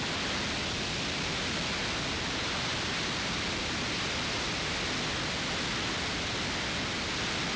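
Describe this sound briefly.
Steady, loud rush of airflow over a camera mounted on a light aircraft's wing in flight.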